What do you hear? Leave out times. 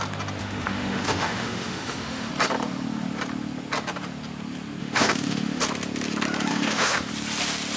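Long-pole palm harvesting sickle (egrek) hacking and pulling through an oil palm frond stalk: a long series of irregular sharp cuts and cracks with rustling of the frond in between.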